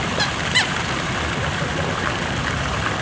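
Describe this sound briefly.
Steady rushing outdoor water ambience at a pond.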